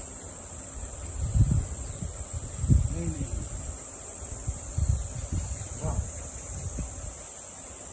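Steady high-pitched insect chorus buzzing without a break, with a few short low bumps on the microphone.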